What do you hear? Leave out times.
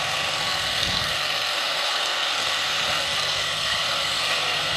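Soosan JD-800 crawler rock drill drilling into rock: a loud, steady din of the rig's engine and drilling gear, with compressed air blowing rock dust out of the hole.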